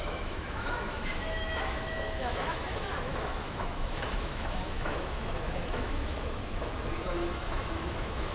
yokohama, walk way to sakuragi subway station
On the walk way to the sakuragi subway station. An automatic japanese voice, the sound of the moving staircase a regular beeping warning sign and passengers
international city scapes - topographic field recordings and social ambiences